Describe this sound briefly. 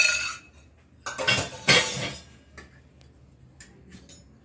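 Stainless steel kitchen containers and vessels clinking and clattering as they are handled and set down: scattered separate knocks.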